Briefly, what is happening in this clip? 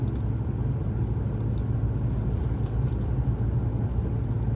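A car driving at a steady speed, heard from inside the cabin: an even, low rumble of engine and road noise with a few faint ticks.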